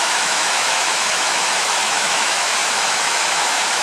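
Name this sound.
water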